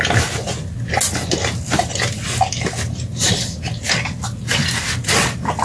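A dog eating a meal of chicken, apple and egg rice from a plastic tub: irregular chewing and crunching, with sharp clicks and one louder crunch a little over a second in.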